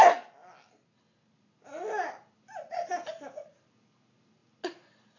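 Baby laughing: a loud vocal burst right at the start, then short bursts of giggling about one and a half and two and a half seconds in.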